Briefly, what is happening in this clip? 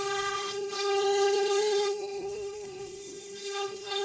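CNC router spindle whining at a steady high pitch while a V-bit carves grooves into a wooden door panel.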